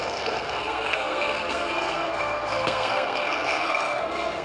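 Firework fountains spraying sparks with a steady hissing crackle, broken by a couple of sharp pops about one and three seconds in.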